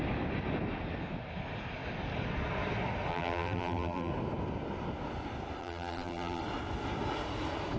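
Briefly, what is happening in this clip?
Airbus A340 four-engined jet airliner on final approach to land, its engines at approach power as it flies low past.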